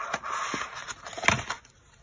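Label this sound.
paper rustling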